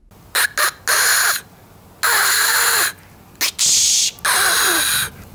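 A man imitating a skateboard crooked grind with his mouth: a few sharp clicks for the pop and landing, then several long hissing, scraping bursts for the grind along the curb.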